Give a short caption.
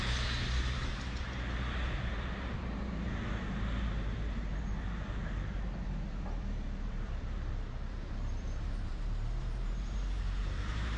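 Vehicle noise.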